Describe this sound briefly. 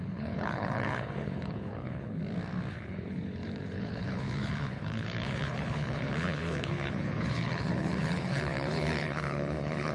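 Several motocross dirt bike engines running on the track at once, revving up and down as the riders accelerate and back off.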